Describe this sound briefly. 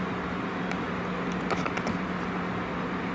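Steady hiss and a faint low hum of a quiet room picked up by a camcorder's built-in microphone. About seven scattered sharp clicks and knocks of handling are heard.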